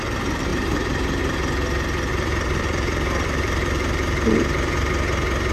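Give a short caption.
An engine idling steadily with a low, even rumble.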